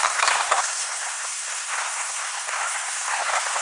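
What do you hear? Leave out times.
Heavy rain falling steadily: a dense hiss of many small drop hits.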